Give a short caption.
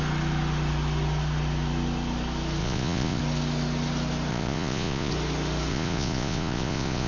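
Pressure washer running steadily: a constant engine drone under the hiss of the wand spraying a mist of house-wash solution at low downstream pressure.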